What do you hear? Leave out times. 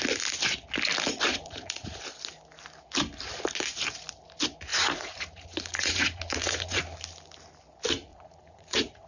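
Hands squeezing and pressing a large mass of glossy slime, making irregular squishing bursts.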